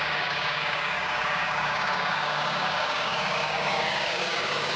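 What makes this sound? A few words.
airplane engine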